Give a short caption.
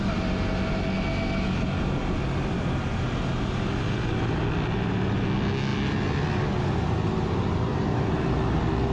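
Sport motorcycle engine running on the move, heard from on the bike, its pitch rising and falling repeatedly as the rider opens and closes the throttle.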